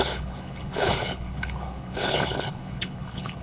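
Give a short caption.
A person slurping Shin Ramyun instant noodles from a bowl.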